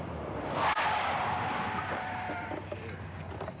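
A small open-top kit car's engine running as it pulls up, its tyres squealing under hard braking for about two seconds from about a second in, the squeal sliding down in pitch as the car stops.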